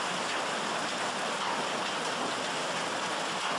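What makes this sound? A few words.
hail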